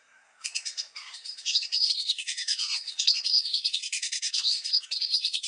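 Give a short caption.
Whistling-duck lure call: many high whistled calls, packed closely together.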